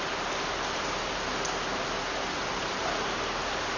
rainy day at Drill Hall, Portland, Dorset - rain at Drill Hall